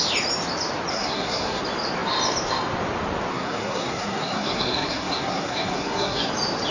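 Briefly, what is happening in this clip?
Small songbirds twittering and trilling, high-pitched, on and off, including runs of fast repeated short notes, over a steady outdoor background hiss.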